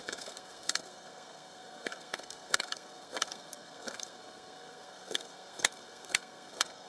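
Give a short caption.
Kitchen knife cutting through cabbage: faint, irregular crisp crunches and clicks, sometimes several in quick succession, over a steady low background hum.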